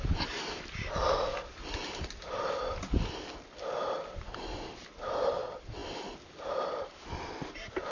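A mountain biker's heavy, rhythmic breathing while pedalling hard, a strong breath about every second and a half with lighter ones between. Under it the rumble of the bike on a dirt trail, with a few sharp knocks from bumps, the loudest a little under three seconds in.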